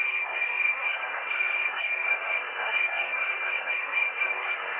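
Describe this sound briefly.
Morse code (CW) telemetry beacon from the Jugnu CubeSat heard through a radio receiver: a single high beeping tone keyed on and off in dots and dashes over steady receiver hiss.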